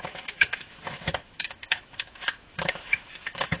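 UpLula pistol magazine loader clicking as .380 cartridges are pressed one by one into a small Ruger LCP magazine: a quick, irregular run of sharp clicks and taps.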